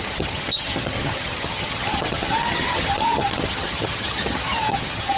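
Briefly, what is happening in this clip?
Rain pattering and dripping on wet stone paving, with scattered sharp drip ticks.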